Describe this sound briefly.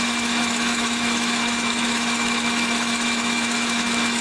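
KitchenAid Classic Plus stand mixer running, its wire whip beating egg whites into meringue: a steady motor hum with a high whine.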